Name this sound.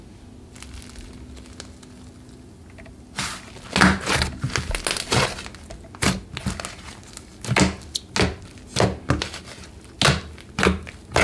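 slime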